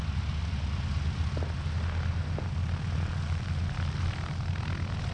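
Harvard trainers' Pratt & Whitney R-1340 Wasp radial engines running at low power on the ground, a steady low rumble.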